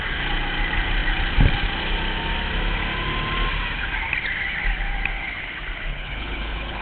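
Go-kart engine running as the kart drives round the track, heard from on the kart itself: a steady rumble with a faint whine that rises slightly, and a single sharp thump about one and a half seconds in.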